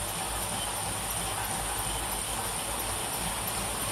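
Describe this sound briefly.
Automatic lotion pump assembly machine running at speed: vibratory bowl feeders and the rotary assembly table make a steady, even mechanical din with a high-pitched edge.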